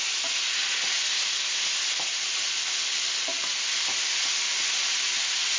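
Raw ground beef and Italian sausage sizzling steadily in a hot skillet with sautéed onion and green bell pepper as the meat starts to brown, while a wooden spoon breaks it up with a few scattered scrapes and taps.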